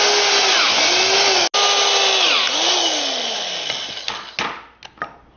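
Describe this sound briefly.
Corded electric drill driving the small bolts of a plastic Darwin's Grip handle clamp. The motor whines up and down in short trigger bursts.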